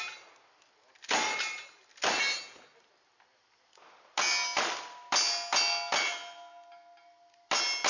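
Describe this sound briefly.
Cowboy action shooting.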